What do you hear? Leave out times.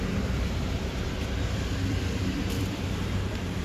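Steady low rumble of a moving car heard from inside the cabin: engine and road noise.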